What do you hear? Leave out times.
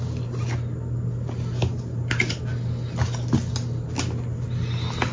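Scattered light clicks and taps of trading cards being handled and flipped through, over a steady low hum.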